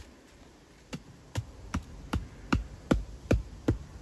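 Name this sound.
hammer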